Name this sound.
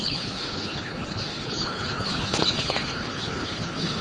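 birds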